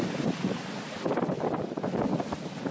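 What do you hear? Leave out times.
Wind buffeting the microphone over the rush of sea water past a sailboat's hull.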